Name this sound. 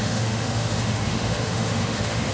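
simmering sauce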